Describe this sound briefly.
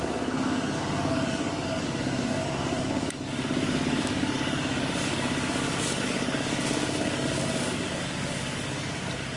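A motor engine running steadily, a constant low hum.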